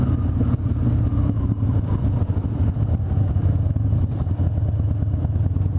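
Harley-Davidson Dyna Super Glide Custom's V-twin engine running through aftermarket sport mufflers as the bike rolls along at low speed, a steady low rumble. It is heard from a microphone inside the rider's helmet.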